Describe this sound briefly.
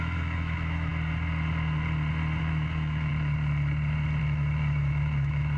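A junior dragster's single-cylinder engine running steadily at low speed, picked up close behind it on board, as the car rolls slowly after its run.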